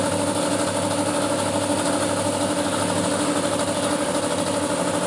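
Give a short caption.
Belt-driven two-stage reciprocating air compressor running steadily under its electric motor, the V-twin pump working at an even, unchanging pace.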